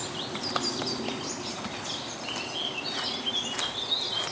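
Songbirds chirping and trilling, busiest in the second half, over steady outdoor background noise. A few faint, irregular thuds of a horse's hooves cantering on sand.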